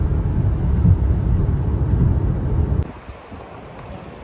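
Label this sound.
car road noise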